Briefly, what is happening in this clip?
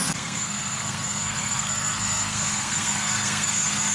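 Small gas turbine of an EC135 scale model helicopter winding down after landing.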